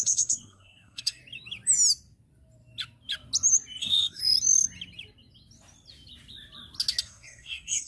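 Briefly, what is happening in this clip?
Blue flycatcher (tledekan) singing.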